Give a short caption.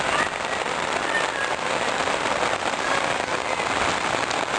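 Steady rain falling on a flooded lane, a dense even hiss of drops splashing into standing water.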